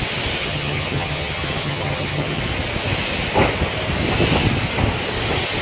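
Narrow-gauge steam locomotive moving slowly, with a steady hiss of steam over a low rumble and a couple of short knocks near the end.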